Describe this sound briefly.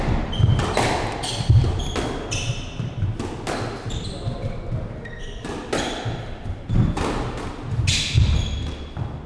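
Squash rally.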